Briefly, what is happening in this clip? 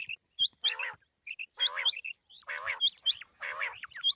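Quail (batair) calling over and over.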